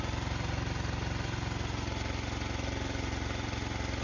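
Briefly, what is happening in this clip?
Briggs & Stratton 5.5 hp single-cylinder engine with a GEET reactor running steadily, its speed shifting.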